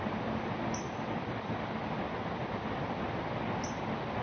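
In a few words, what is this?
animal call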